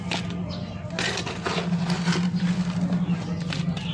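Hands scooping a soil and manure mix into small plastic pots: scattered rustling and scraping, with a few sharp knocks, the loudest about one and a half seconds in, over a steady low hum.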